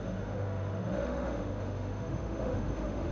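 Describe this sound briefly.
Ferrari 599 GTO's V12 engine running at low revs while the car is driven slowly, a steady deep note without hard revving.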